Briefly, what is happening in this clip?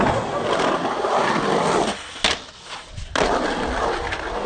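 Skateboard wheels rolling and carving across the concrete of an empty swimming pool, with several sharp clacks and scrapes of the board and trucks striking the coping.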